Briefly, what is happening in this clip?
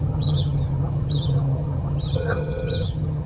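Outdoor ambience of many small birds chirping throughout.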